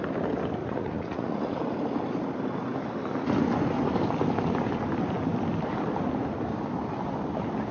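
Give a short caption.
Steady outdoor background noise.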